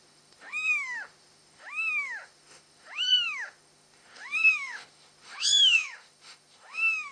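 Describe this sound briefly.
A four-day-old Maine Coon kitten crying.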